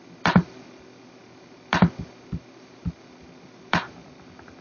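Three sharp computer mouse clicks about one and a half to two seconds apart, with a few softer, duller knocks between them.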